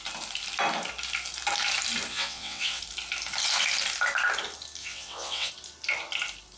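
Chicken pakoras deep-frying in hot oil in a pan, the oil sizzling steadily, with a metal slotted spoon stirring and lifting the cooked pieces out of the oil.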